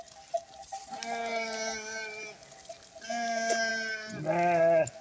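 Sheep bleating in a walking flock: two long, steady bleats, then a louder, lower-pitched one about four seconds in, and a short bleat at the end.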